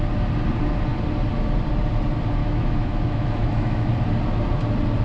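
John Deere 6R 215 tractor's six-cylinder diesel engine running steadily, heard from the driver's seat, with most of its sound low in pitch.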